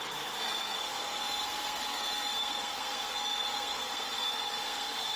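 Greenworks 1700 PSI electric pressure washer running with a 3.0 orifice nozzle spraying into a lidded bucket at about 850 PSI: a steady rushing hiss with a steady whine. It cuts off suddenly near the end.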